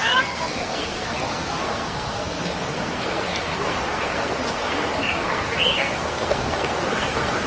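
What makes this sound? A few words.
bird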